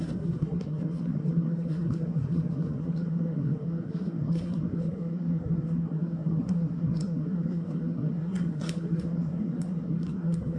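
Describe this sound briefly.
Light, scattered clicks and ticks of a small screwdriver, screws and parts being handled on a small FPV drone frame, over a steady low hum.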